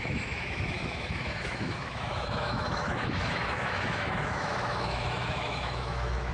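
A passing aircraft's distant rushing noise, swelling to a peak about three and a half seconds in and then fading, over a steady low hum.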